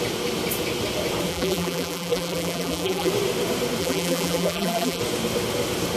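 A steady electric hum with a constant hiss, an even machine drone with no changes, and faint voices in the background.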